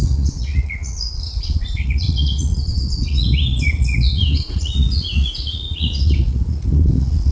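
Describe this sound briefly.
Dense birdsong, many quick overlapping chirps and twitters, over a steady low rumble.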